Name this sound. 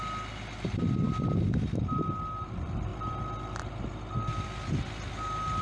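backup alarm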